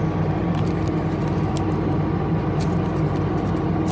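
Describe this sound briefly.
A steady electrical hum of room background.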